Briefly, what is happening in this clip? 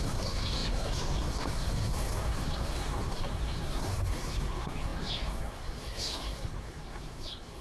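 Bumblebees buzzing around flowering rhododendron, one hum drawing close and wavering in pitch as it flies about, over a low wind rumble with birds chirping.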